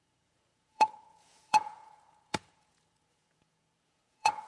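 A hatchet chopping into a log to carve a mallet: four sharp chops, the third lighter, each with a short ringing tail.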